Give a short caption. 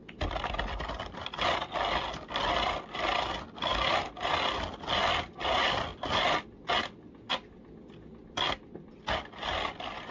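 Computer keyboard being tapped and typed on in quick runs of clicking keystrokes.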